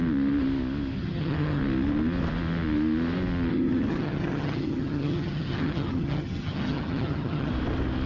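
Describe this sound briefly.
Motocross dirt bike engine revving up and down again and again as it is ridden round a dirt track, heard from the rider's helmet camera with wind noise over it.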